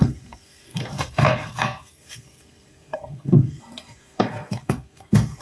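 Spoon scooping sticky, Nestum-coated biscuit pieces from a mixing pan and dropping them into a paper-lined metal cake tin: a string of irregular soft knocks and scrapes.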